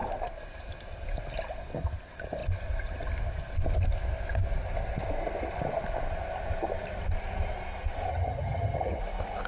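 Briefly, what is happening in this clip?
Water heard through a GoPro's underwater housing: a constant muffled low rumble of water moving past the camera.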